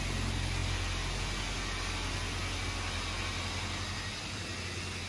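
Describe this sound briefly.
Handheld electric car polisher running steadily with a low hum as its foam pad works over a car's painted bonnet during paint correction before ceramic coating.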